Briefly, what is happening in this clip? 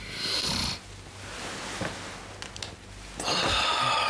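A person snoring in their sleep.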